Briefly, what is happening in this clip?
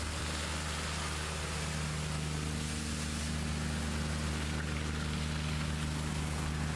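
The Kubota diesel engine of a trailer-mounted Alkota hot-water pressure washer runs with a steady low hum, under the hiss of high-pressure water spraying onto paving.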